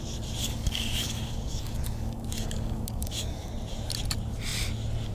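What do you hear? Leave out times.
Irregular rustling, scraping and clicking as the cardboard tricopter is handled close to its onboard camera's microphone, over a faint steady low hum.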